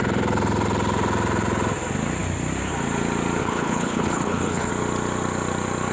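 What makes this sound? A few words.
vehicle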